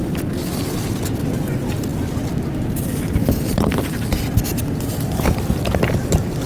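Blocks of reformed gym chalk and cornstarch clacking and scraping against each other as a hand handles them, a run of sharp knocks starting about halfway through, the loudest a little before the middle of that run.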